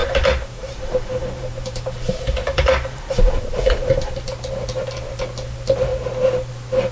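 Scattered computer mouse clicks and light keyboard taps, one sharper click about two and a half seconds in, over a faint steady hum.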